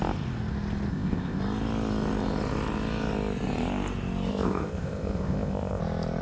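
Small 125 cc single-cylinder four-stroke motorcycle engine running under throttle while riding on dirt, its pitch climbing about one and a half seconds in and then rising and falling with the throttle.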